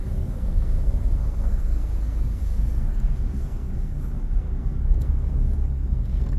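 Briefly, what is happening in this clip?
Steady low rumble of a vehicle driving slowly on a gravel road, heard from inside the cabin, with a faint steady hum running under it.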